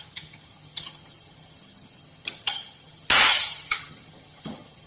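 Metal clicks from the 9A-91 rifle's folding stock and its latch being worked to close the stock: several small sharp clicks, then about three seconds in a louder half-second metal swish ending in a click as the stock swings shut and latches, and one more click after.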